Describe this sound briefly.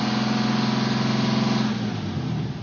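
ATV engine running at a steady pitch.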